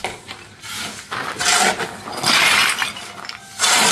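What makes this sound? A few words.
clattering objects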